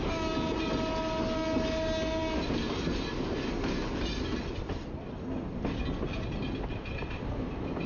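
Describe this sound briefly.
Diesel-hauled passenger train running on the rails, a steady rumble with wheel clatter.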